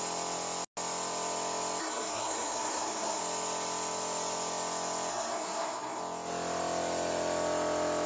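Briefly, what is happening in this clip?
Steady machine running noise with a constant whine, from the engine-cleaning work in an open car engine bay.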